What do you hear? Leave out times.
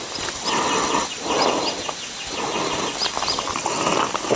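Swedish fire torch burning, with small crackles of the split log throughout.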